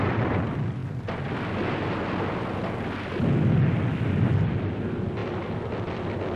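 Shipboard anti-aircraft gunfire and explosions blending into a continuous rumbling barrage, louder about three and a half seconds in.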